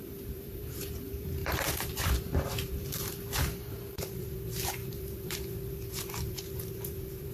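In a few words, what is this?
slime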